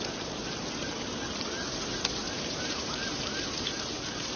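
Pork belly and mushrooms sizzling on a hot grill pan: a steady crackling hiss, with a single sharp click about two seconds in.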